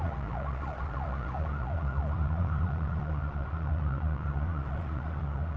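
Siren of a motorcade escort vehicle in a fast yelp, repeating falling wails about three or four a second, over a low rumble of traffic.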